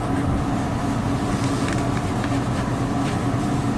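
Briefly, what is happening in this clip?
Steady low mechanical hum, with a few faint brief ticks.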